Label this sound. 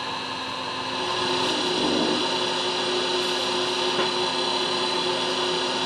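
electrical hum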